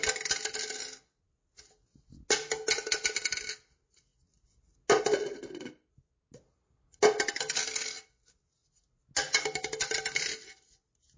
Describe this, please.
Sound effects > Objects / House appliances
A plastic cup dropping.